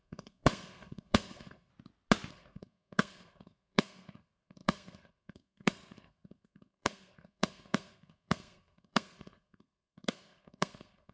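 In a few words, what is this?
fireworks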